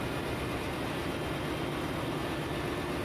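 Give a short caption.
Ship's auxiliary diesel generator engine running steadily and loudly in the engine room, being run for an overspeed trip test.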